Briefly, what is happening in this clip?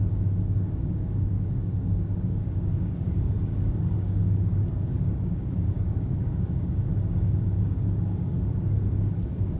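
Steady drone of a car cruising on a highway, heard from inside the cabin: engine and tyre road noise, with a deep hum.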